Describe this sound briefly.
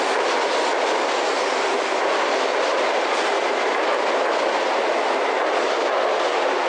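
A JR East 200 series Shinkansen train running slowly past along the platform, making a steady rolling noise of wheels on rails that carries on evenly until its last car clears.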